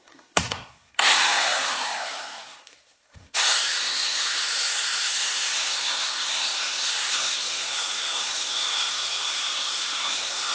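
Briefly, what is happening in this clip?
Electric power tool motor running with a steady whine.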